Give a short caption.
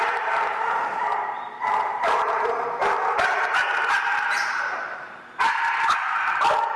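Dogs barking and yipping over and over, the barks echoing in a hard-walled room. The din comes in loud spells that start suddenly and fade away, several times over.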